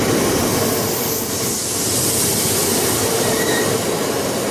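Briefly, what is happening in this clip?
Freight train of bogie cement tank wagons rolling past on the rails, a steady loud rumble of wheels on track.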